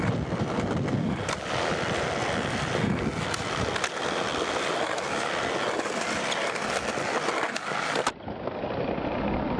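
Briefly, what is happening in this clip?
Skateboard wheels rolling over concrete, with repeated clacks and knocks of the board.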